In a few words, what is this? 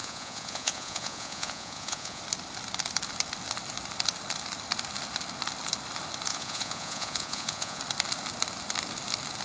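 brush fire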